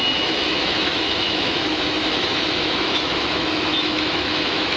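Steady jet aircraft engine noise across an airport apron: a continuous loud rush with a steady low hum underneath that does not rise or fall.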